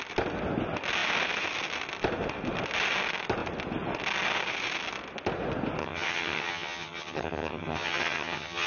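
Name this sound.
fireworks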